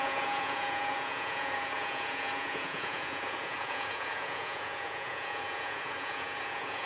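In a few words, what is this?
train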